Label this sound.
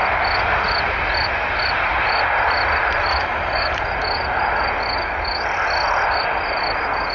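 jet airliner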